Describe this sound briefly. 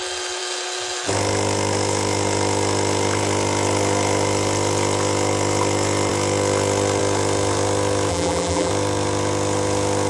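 Espresso machine's water pump buzzing as it runs.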